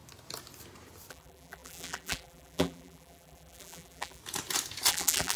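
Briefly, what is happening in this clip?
Foil wrapper of a Prizm basketball retail card pack being torn open by hand.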